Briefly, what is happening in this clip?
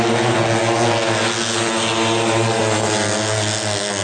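Several mini speedway motorcycles racing around the track together, their engines revving up and easing off so the pitch keeps rising and falling, over a steady low drone.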